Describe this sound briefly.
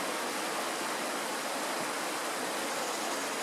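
Mountain stream rushing over rocks in a small cascade: a steady, unbroken rush of water.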